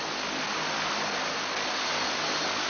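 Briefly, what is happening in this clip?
Light floatplane's piston engine and propeller running steadily: a loud, even rushing drone with a low engine hum beneath it.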